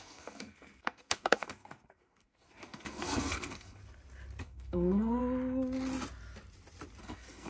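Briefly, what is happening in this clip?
Rustling and crinkling of kraft packing paper and plastic pouches being handled while unpacking a cardboard box, with small clicks and knocks.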